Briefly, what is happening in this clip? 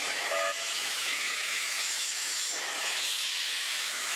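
Two steam locomotives, NM25 leading and W934 behind, pass close by hissing steam.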